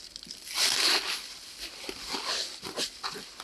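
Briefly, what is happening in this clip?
Twig broom sweeping dry leaves across wooden steps in quick brushing strokes. Later, dry leaves rustle and crunch as they are scooped up by hand and stuffed into a plastic bag.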